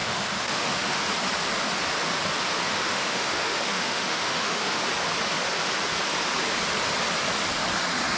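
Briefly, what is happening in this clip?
Small waterfall cascading over rock ledges into a creek pool: a steady, even rush of falling water.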